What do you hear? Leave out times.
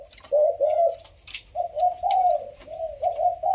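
Spotted doves cooing, one coo phrase after another with only a few short pauses. It is a young decoy dove starting to answer a rival in a cooing contest. Faint clicks come from the cages.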